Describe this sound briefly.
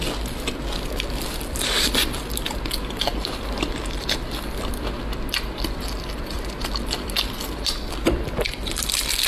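Close-up eating sounds: crunchy bites into a crisp, flaky pastry bun filled with shredded potato and green-pepper pork, and chewing, with many small crackles as the crust flakes.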